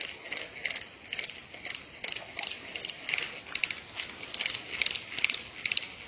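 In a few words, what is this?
clicking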